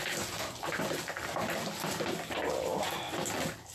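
Gloved hands rubbing seasoning and chopped vegetables into raw fish in a plastic bowl: irregular wet squelches, rustles and light clicks.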